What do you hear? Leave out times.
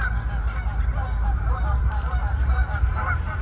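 A flock of Canada geese with goslings giving many short, overlapping calls throughout, over a steady low rumble.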